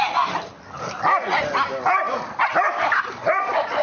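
Dogs barking at play: a quick, uneven run of short, high-pitched barks and yips, one after another.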